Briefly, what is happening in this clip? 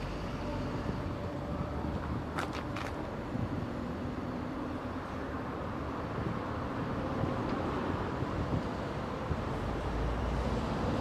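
Class 450 Desiro electric multiple unit approaching along the line, a steady rumble growing slowly louder with a faint motor whine over it.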